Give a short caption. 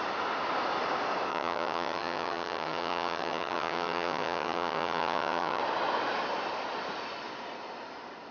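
A train passing on the line.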